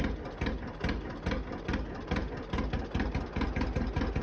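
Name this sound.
tractor engine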